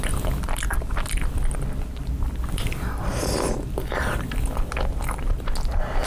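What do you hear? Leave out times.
Close-miked eating sounds of chicken fried rice, chicken lollipops and egg curry eaten by hand: chewing and biting, with many short wet clicks, smacks and soft crunches at an irregular pace.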